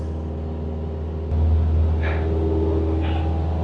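Cessna 172 Skyhawk's piston engine and propeller droning steadily, heard inside the small cabin; the drone gets louder about one and a half seconds in, during a steep dive-and-pull-up manoeuvre.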